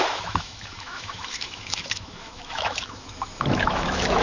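Water splashing and lapping, with scattered small knocks. A louder, fuller rush of noise with a low hum comes in about three and a half seconds in.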